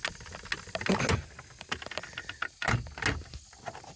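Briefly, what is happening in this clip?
Plastic trim tool prying at a Cadillac STS lower dashboard trim panel: irregular plastic clicks, creaks and knocks as the panel's retaining clips are worked loose.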